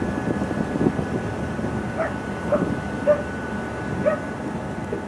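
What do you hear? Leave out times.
Harbour ambience: a steady low rumble with a faint steady whine.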